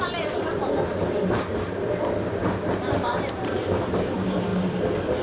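Bombardier Innovia Metro Mark 1 people-mover car running along its elevated guideway, heard from inside the car as a steady rumble with a faint hum. Passengers' voices are heard over it now and then.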